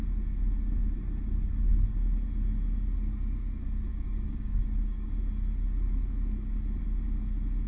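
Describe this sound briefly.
Airbus H125 (AS350) helicopter heard from inside the cabin in flight: a steady low rumble of rotor and turbine with a constant hum.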